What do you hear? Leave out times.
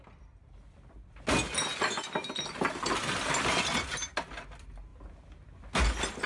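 Heavy wooden post smashing down again and again onto a small Samsung CRT television: sharp crashes of cracking plastic casing and breaking glass.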